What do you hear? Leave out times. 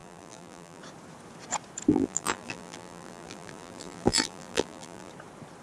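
Scattered metal clinks and clicks of hand tools on the bearing caps and bolts of a Jaguar 2.4-litre XK6 engine's bottom end.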